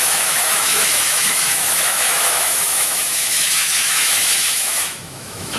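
Steady, loud, airy hiss that cuts off about four and a half seconds in, followed by a short, lower knock near the end.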